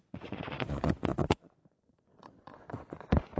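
Scraping and rubbing handling noise as a phone is moved around in the hand, then two heavy low thumps about three and a half seconds in, taken for stomping footfalls from the apartment upstairs.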